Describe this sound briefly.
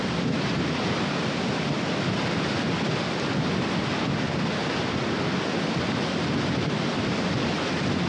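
Strong tropical-storm wind blowing steadily through trees and palms, an even unbroken noise at a constant level.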